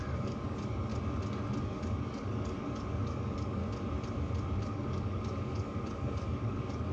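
Steady low mechanical hum with a faint, fast, even ticking over it, about four ticks a second.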